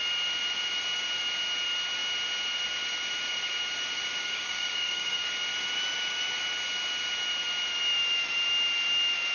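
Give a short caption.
Cessna 152's four-cylinder Lycoming O-235 engine and propeller running steadily, heard inside the cabin in flight and played back sped up, so it comes across as a high steady whine.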